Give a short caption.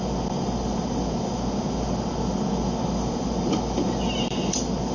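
Steady hiss and low hum of room and microphone noise.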